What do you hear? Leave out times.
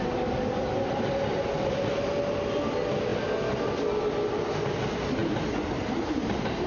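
Orange JR Osaka Loop Line electric commuter train pulling out of the platform and accelerating away.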